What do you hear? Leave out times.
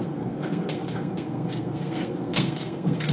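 Two small dogs play-fighting on a hardwood floor, their claws clicking and skittering on the wood.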